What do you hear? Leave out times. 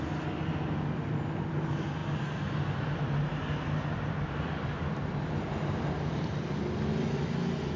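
Motor vehicle engine running steadily with road traffic noise.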